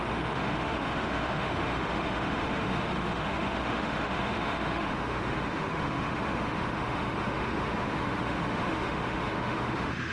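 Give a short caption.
Heavy tow truck's diesel engine running steadily at idle.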